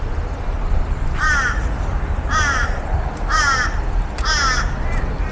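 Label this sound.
bird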